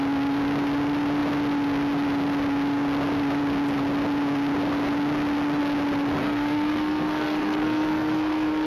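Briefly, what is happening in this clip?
Motor of a radio-controlled Me 163 model plane in flight, heard from a camera mounted on the airframe. It holds a loud, steady hum whose pitch wavers only slightly, over a rush of wind noise.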